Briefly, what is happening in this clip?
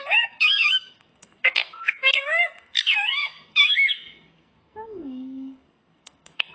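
Indian ringneck parakeet calling: rapid runs of loud, high, rising-and-falling calls in two bursts, with a lower, falling note in the pause between them.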